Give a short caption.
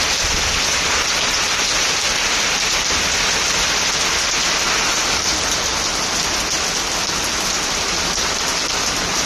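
Heavy rain falling steadily, a dense hiss of countless individual drop hits.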